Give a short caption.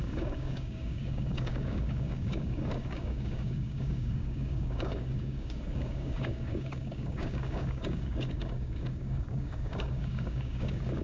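Mountain bike rolling fast down a dirt forest trail: a steady low wind rumble on the camera's microphone, with rattling and clicks from the bike over the rough ground.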